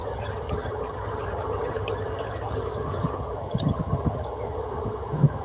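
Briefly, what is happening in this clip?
Insects trilling steadily at a high pitch.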